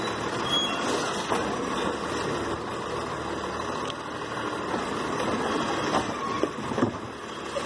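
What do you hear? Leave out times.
Automated side-loader garbage truck running at the curb while its hydraulic arm lifts a wheeled garbage cart, tips it into the hopper and sets it back down, with several sharp clunks along the way.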